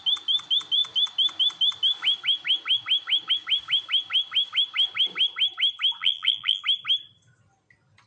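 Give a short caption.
White-capped munia (emprit kaji) singing in full voice.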